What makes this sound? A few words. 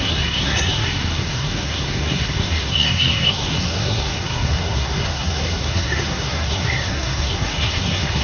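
bird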